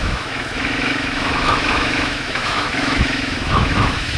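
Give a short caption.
1989 Yamaha Moto-4 250 ATV's single-cylinder four-stroke engine running steadily under way along a rough, muddy trail, with several louder low thumps from the ride scattered through it.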